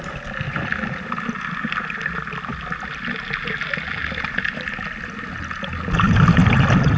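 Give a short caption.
Scuba regulator breathing heard underwater.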